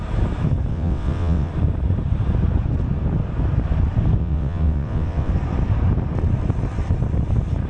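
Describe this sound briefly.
Steady wind rushing over a GoPro's microphone on a bicycle moving at race speed.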